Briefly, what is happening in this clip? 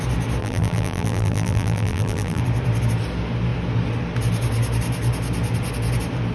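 Coloured pencil scratching and rubbing across paper over dried watercolour in steady, continuous strokes.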